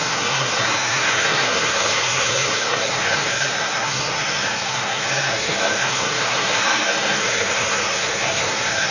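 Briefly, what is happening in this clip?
Handheld hair dryer blowing steadily, drying a thick coat of latex paint: an even rush of air over a steady low motor hum.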